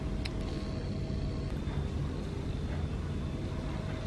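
Steady low background rumble, with one faint click about half a second in.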